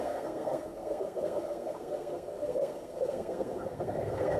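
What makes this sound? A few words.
scuba bubbles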